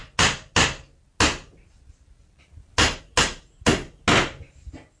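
Hammer driving nails into wooden patch boards: four quick blows, a pause of about a second and a half, then four more and a light tap.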